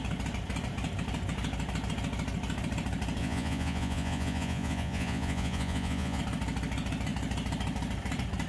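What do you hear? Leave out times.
Flathead Harley-Davidson motorcycle engine running at a steady speed, with no revving.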